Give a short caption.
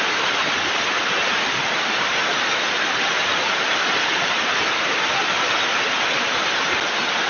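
Mountain waterfall: a steady, even rush of falling water that holds at the same level throughout, with no breaks or separate events.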